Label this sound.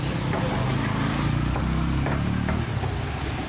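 knife cutting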